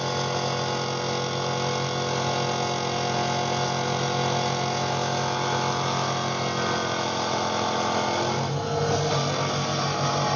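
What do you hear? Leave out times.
Electric stone-cutting saw running steadily, its water-cooled cutting disc grinding through a hand-fed stone, with a steady motor hum under the cutting noise.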